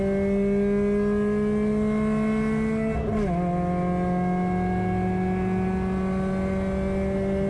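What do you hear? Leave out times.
Mk5 Ford Fiesta's swapped-in 1.7 Puma four-cylinder engine with a decat Milltek exhaust and 4-2-1 manifold, heard from inside the car on track.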